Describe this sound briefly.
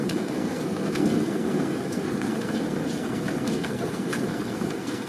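Steady heavy rain falling during a thunderstorm, with many sharp drops ticking on nearby surfaces.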